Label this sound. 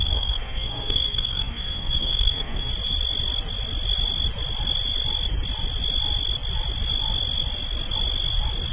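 tone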